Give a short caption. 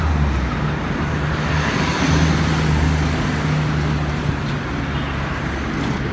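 Road traffic on a city street.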